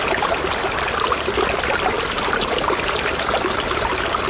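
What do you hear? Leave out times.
A thin stream of water pouring steadily from a miniature homemade electric water pump's outlet tube into a shallow pool, a continuous trickling splash over a faint steady hum.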